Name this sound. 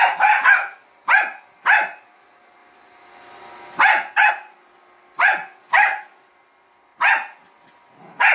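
dog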